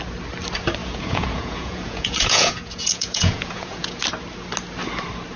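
Cellophane tape crackling and clicking as fingers press and handle a small polyhedron built from tape, with one louder crackle about two and a half seconds in and scattered light clicks after it.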